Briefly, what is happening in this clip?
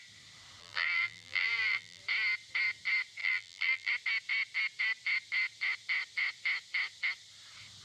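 Custom-made duck call blown in long runs of short quacking notes.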